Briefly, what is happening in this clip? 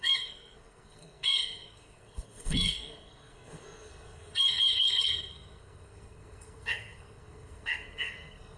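Caged cinereous bulbul (brinji kelabu) giving short ringing call notes, singly and in quick runs of four or five.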